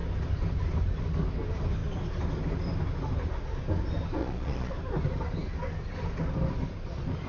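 A vehicle rolling slowly over a rough dirt track: a steady low rumble with irregular small knocks and rattles.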